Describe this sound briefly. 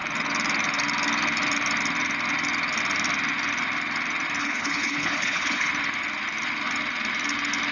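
Preceptor Ultra Pup light aircraft's engine and propeller running steadily in cruising flight, heard from a camera mounted outside under the wing with air rushing past.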